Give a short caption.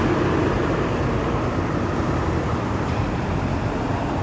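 Street traffic with a heavy diesel truck, a concrete mixer truck, passing close by.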